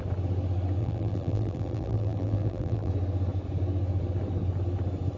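Steady low drone of the fishing boat's engine running.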